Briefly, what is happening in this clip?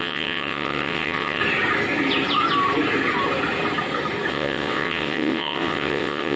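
Outdoor ambience of steady running water.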